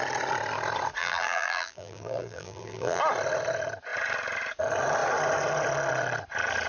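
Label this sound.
dog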